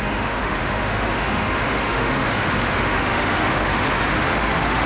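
Steady ambient background noise: an even rumble and hiss with no distinct events.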